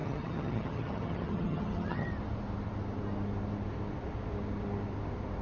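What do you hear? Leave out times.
Steady outdoor rumble of distant traffic.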